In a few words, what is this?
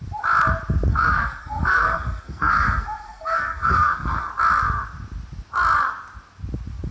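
cuckoo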